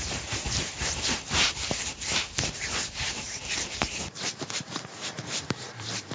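Irregular rubbing and rustling from fingers massaging face cream into the skin of the neck, picked up close by a clip-on microphone.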